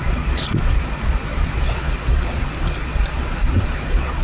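Wooden double-pointed knitting needles clicking and tapping lightly against each other as stitches are handled. The clicks are small and irregular, with a sharper one about half a second in.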